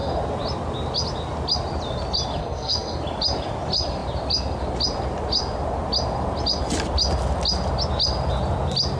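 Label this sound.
bird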